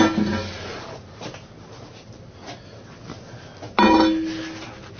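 Steel parts being set down on a steel welding table: a sharp metallic clank at the start and another about four seconds in, each ringing briefly as it fades, with a few light taps between.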